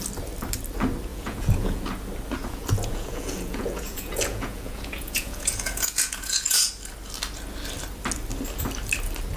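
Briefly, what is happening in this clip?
Close-up eating sounds of a person eating rice and curry by hand: wet chewing, lip smacks and fingers squishing rice and gravy.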